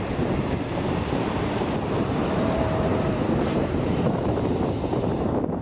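Wind buffeting the microphone over the steady rush of surf breaking on the beach.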